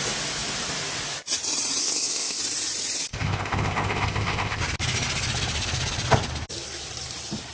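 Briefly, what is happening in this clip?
Hissing spray of a car-wash pressure washer laying foam on a car's bodywork, in several short cuts that start and stop abruptly.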